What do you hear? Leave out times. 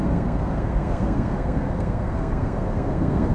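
Steady wind rumble on the microphone, strongest in the low end.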